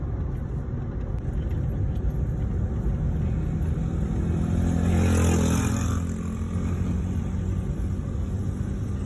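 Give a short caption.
Steady low rumble of a car's engine and tyres on the road, heard from inside the cabin while driving.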